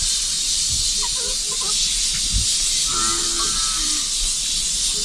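A steady high hiss, with a few soft knocks and a brief pitched call about two and a half seconds in.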